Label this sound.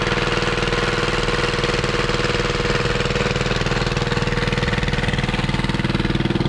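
road roller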